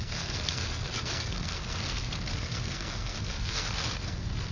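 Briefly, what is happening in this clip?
Heavy rain pelting a car's windshield and roof inside the cabin, over the steady low rumble of the car driving.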